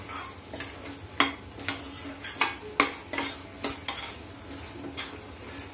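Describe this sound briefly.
A spoon stirring a thick vegetable sauce in a stainless steel pan, clinking and scraping against the pan in irregular knocks.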